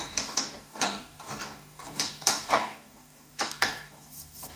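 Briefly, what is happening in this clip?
Metal clicks, clinks and a few sharp knocks as a T-handle hex key works the bolts and the steel die plates of a bench-mounted bar bender are handled and reseated. A low steady hum runs underneath.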